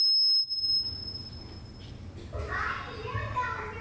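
A high-pitched single-tone squeal of microphone feedback through a PA system. It is very loud for about half a second at the start, then fades out at about two seconds.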